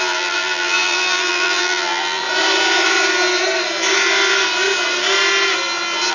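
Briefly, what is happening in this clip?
A rally crowd cheering with many horns blowing, several steady horn notes held together over the crowd noise.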